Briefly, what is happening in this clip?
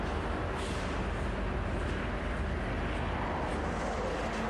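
Covered hopper cars of a freight train rolling past close by: a steady rumble of steel wheels on rail, with scattered clicks and clanks from the wheels and cars.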